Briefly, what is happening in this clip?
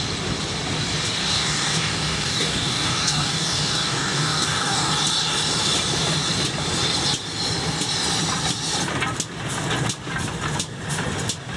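GWR 57xx-class pannier tank steam locomotive working a train along the line, loud throughout.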